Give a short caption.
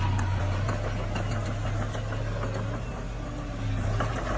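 Mini crawler bulldozer's diesel engine running under load as it pushes soil.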